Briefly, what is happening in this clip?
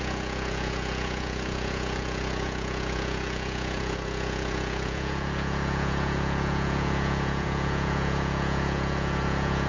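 Saw bench with a large circular blade ripping a santol log lengthwise.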